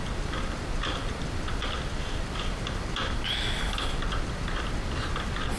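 Hand screwdriver turning the screw of a cable-connector bracket to tighten it: faint, irregular clicks and a brief scrape of the driver in the screw, about halfway through.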